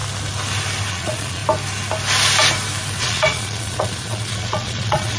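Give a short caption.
Broccoli and onion sizzling in a hot wok as they are stir-fried, with a wooden spoon scraping and knocking against the pan in many short, sharp clicks.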